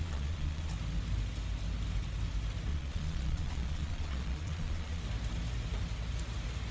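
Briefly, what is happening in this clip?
Steady low rumble of a car driving, heard from inside the cabin, with a few faint clicks.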